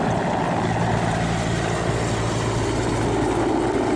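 Mil Mi-8-family military transport helicopter flying low, its twin turbine engines and main rotor making a steady, dense noise with a low drone underneath.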